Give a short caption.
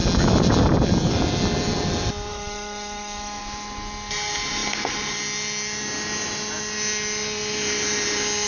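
Distant RC model autogyro's motor and propeller buzzing steadily in flight, with a few faint overtones above the main hum.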